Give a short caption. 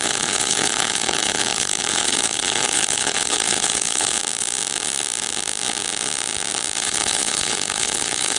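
MIG welding arc in globular transfer, 0.030-inch wire at 22 volts and 420 inches a minute wire feed under 75% argon / 25% CO2: a steady, dense crackling hiss. It is not as crisp as the bacon-frying sound of short-circuit transfer, and spatter is being thrown.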